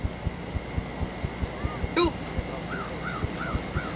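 Birds calling outdoors: one short, harsh call about two seconds in, then a quick run of about five short rising-and-falling chirps near the end, over a faint, regular low ticking.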